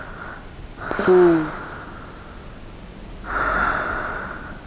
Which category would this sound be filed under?
Sound effects > Human sounds and actions